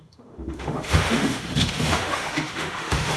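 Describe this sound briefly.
A cat splashing about in a bathtub full of water and scrambling out over the tub's edge.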